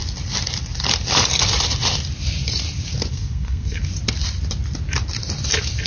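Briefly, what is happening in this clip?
Dry leaf litter crackling and rustling under a hand as a red russula mushroom is lifted out, with irregular small snaps and scrapes as a knife trims the base of its stem.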